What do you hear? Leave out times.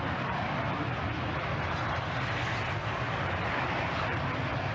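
BAE Hawk T1 jets' Adour turbofans at take-off power as a formation rolls and climbs away.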